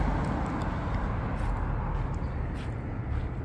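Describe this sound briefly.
A car passing on the road, its tyre and engine noise slowly fading away.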